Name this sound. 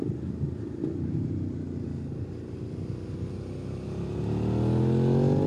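motorcycle engine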